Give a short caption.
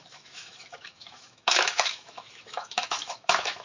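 Pork belly being mixed in a wet marinade in a plastic tub, stirred with a metal spoon and squeezed by hand: irregular wet squelches and spoon scrapes and clicks against the plastic.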